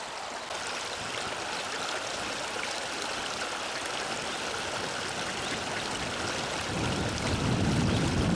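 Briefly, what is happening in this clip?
Water spilling over a low concrete weir into a canal, a steady rushing splash.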